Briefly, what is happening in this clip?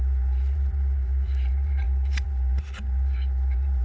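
Case skid steer loader's diesel engine running steadily with a loud, deep drone.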